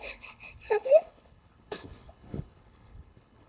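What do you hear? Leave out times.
A baby's voice.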